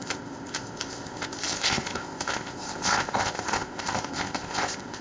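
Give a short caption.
1991-92 NBA Hoops trading cards being handled.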